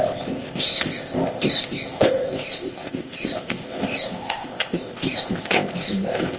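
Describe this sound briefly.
Small cardboard courier box being handled and picked open by hand.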